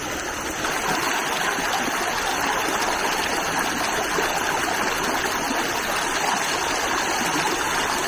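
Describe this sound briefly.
Shallow, rocky stream running steadily over stones, with a few brief soft knocks.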